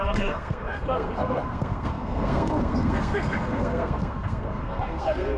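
A football being passed and kicked between players, a few sharp strikes of foot on ball scattered through, under the chatter of players' voices.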